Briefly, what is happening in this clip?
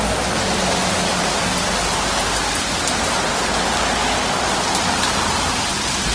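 Freezing rain mixed with small hail pellets falling steadily on shrub leaves and a concrete slab: an even hiss with a few faint ticks.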